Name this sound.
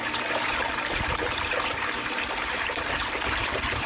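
sluice water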